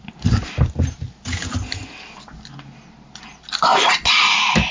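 Metal construction-set pieces being handled: scattered clicks and light knocks with rustling, then a louder rustle and sharp clicks about four seconds in as the parts are put down.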